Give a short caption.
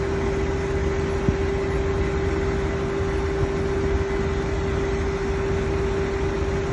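Engine running steadily at idle, a constant hum.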